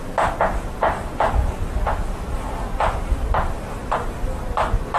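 Chalk tapping and scratching on a chalkboard as a word is written by hand: about a dozen short, sharp ticks at an uneven pace.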